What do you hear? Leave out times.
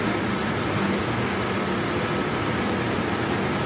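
Large commercial dishwashing machine running: a steady, unbroken machine noise with a low hum and a thin steady whine over it.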